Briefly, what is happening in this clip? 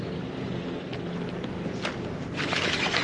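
Hooked bass thrashing and splashing at the surface on the line.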